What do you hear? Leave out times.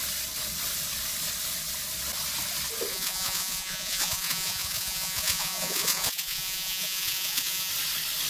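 Tap water running steadily into a washbasin, splashing over a baby's head as her hair is rinsed.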